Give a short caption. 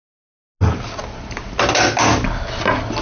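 Knocks, clacks and short sliding rubs of wood and jig parts being handled and set down on a tablesaw table, with the saw not running.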